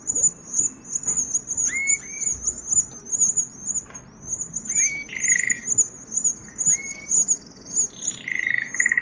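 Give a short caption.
Canary chicks begging while being hand-fed.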